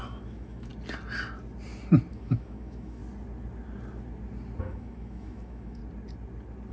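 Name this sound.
person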